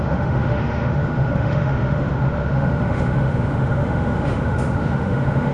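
A steady low hum over a faint hiss, with a few faint ticks in the second half.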